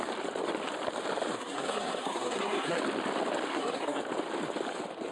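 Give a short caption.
Stingray sledge sliding fast down an icy, snow-covered lane: a continuous rough, crackling scrape of ice and snow under the sledge, surging and easing as it goes.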